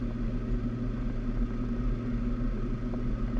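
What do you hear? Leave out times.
Steady in-flight cockpit noise of a Cessna Citation X business jet: a constant low hum with an even rush of air and a few faint clicks.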